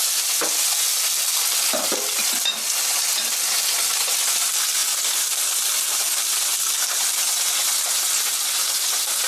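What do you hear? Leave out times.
Slabs of tofu frying in hot oil in a stainless steel pan.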